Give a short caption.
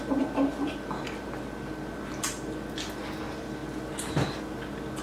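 Metal chopsticks and spoons clicking against ceramic bowls and plates during a meal, in scattered single taps. A faint steady hum runs underneath.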